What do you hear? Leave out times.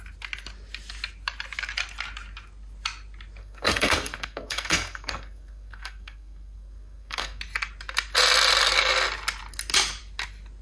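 Small diecast toy cars clinking and clattering as they are handled and set down, with irregular sharp metallic clicks and short scraping sounds.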